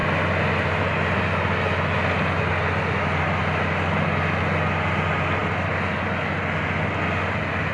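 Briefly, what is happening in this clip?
LiuGong B160C crawler bulldozer's diesel engine running steadily under load as it pushes soil with its blade. The sound gradually fades as the dozer moves away.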